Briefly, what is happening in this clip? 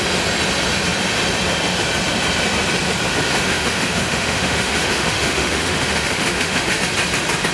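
Freight train cars, mostly covered hoppers and gondolas, rolling steadily past, their steel wheels running on the rails.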